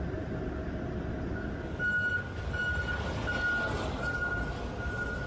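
Low, steady rumble of a running vehicle, with a high steady whine that starts about one and a half seconds in and is broken by a few short gaps.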